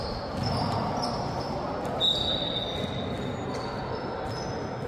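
Sneakers squeaking on a basketball court and a basketball bouncing during play, with a sharp, loud squeak a little over two seconds in.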